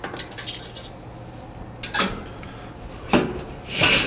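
A few scattered metallic clanks and a short scrape near the end: the kettle grill's cooking grate being turned and handled.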